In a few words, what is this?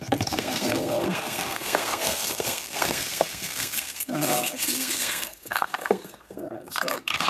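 keys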